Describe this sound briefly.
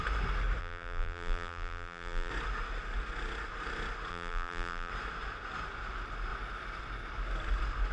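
Hire go-kart engine heard from onboard at full racing pace, its pitch climbing as the kart accelerates and dropping off when the driver lifts for corners, several times over, under a heavy low rumble.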